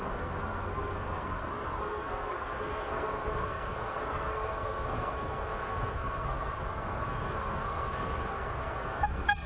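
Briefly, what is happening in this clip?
Lectric XP e-bike's hub motor whining steadily while riding, its pitch drifting slightly with speed, over low wind rumble on the microphone.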